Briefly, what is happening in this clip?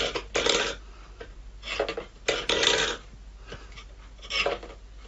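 Short, irregular scraping and clattering noises of steel food bowls on a wooden floor.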